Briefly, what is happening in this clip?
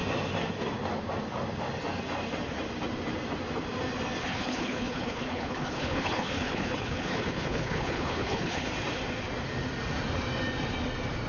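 Intermodal freight cars, double-stack well cars and trailer cars, rolling past close by: a steady rumble and clatter of steel wheels on rail, clicking over the joints. A thin steady ringing from the wheels runs through it.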